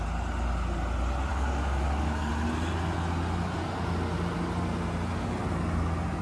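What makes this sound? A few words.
diesel engine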